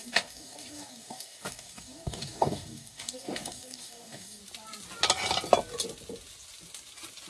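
Food frying in a pan while a metal spatula stirs it, scraping and knocking against the pan; a steady sizzle with sharp clicks throughout and a louder cluster of knocks about five to six seconds in.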